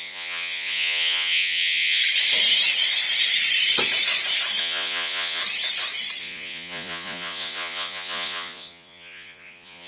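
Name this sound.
bird flock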